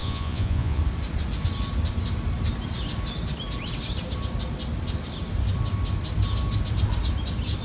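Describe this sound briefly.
House wren giving rapid, rattling chatter calls in repeated bursts of quick ticks, over a low steady background rumble.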